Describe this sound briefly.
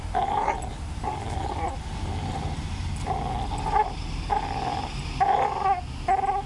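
A dog growling in repeated short bursts through a mouthful of rope while hanging from and tugging on a rope toy.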